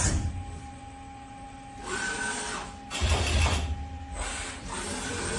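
CNC lathe at work: a steady machine hum under several short bursts of whirring and hissing as the tooling moves, the loudest burst, with a low rumble, a little past the middle.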